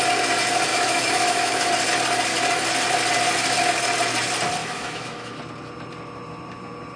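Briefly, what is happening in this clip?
Geared-head metal lathe running a cut on a metal part, a steady whine over the hiss of the tool and chips.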